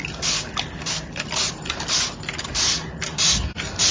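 Hand spray bottle spritzing water onto an IOD paint inlay's backing sheet: about six short hissing puffs of mist, roughly two a second, wetting the sheet so it can be peeled off.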